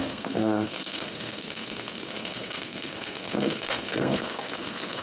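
Food frying in a pan on the stove, a steady sizzle full of small crackles, with a few louder pops.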